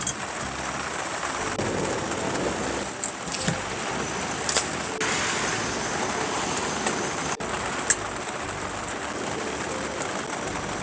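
Steady hiss of a portable gas camping stove burning, mixed with rain on a tarp, with a few light clicks scattered through.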